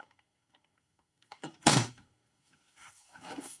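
A single sharp knock about two seconds in, preceded by a couple of faint clicks, then a soft rubbing, shuffling noise near the end: handling noise in a quiet workshop.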